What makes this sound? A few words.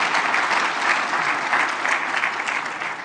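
applause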